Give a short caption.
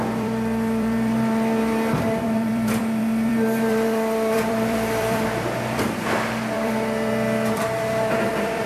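Automatic continuous-feed scrap baler running: a steady machine hum made of several tones, one of which drops in and out as the press cycles, with scattered sharp knocks as compacted scrap is pushed through the bale chute.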